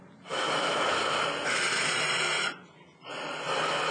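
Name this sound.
puppy breathing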